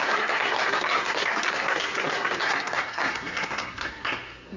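Audience applauding, the clapping thinning out and dying away over the last couple of seconds.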